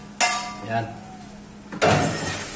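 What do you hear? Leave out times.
Metal spoon clinking against a stainless steel bowl as fried chopped chicken gizzard is scooped in.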